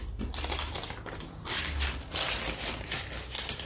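Paper rustling and crinkling in short, irregular spells as euro banknotes and a paper envelope are handled.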